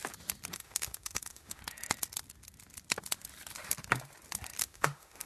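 Open wood fire of dry twigs and brush crackling, with many irregular sharp pops and snaps.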